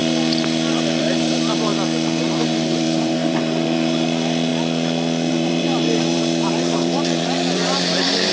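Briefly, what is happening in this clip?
Engine of an old portable fire pump (Tragkraftspritze) running steadily at high speed.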